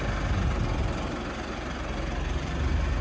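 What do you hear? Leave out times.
Mahindra Arjun 605 DI tractor's diesel engine running steadily as the tractor creeps up onto a concrete washing ramp.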